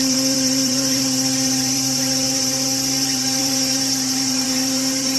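The Diamond Princess cruise ship's whistle sounding one long, deep, steady blast, the signal as the ship gets under way ahead from her berth. Cicadas buzz high and steady behind it.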